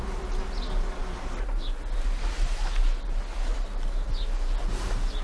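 Outdoor wind blowing on the microphone: a steady rumbling hiss, with a few faint short high chirps about once a second. It cuts off suddenly just before the end.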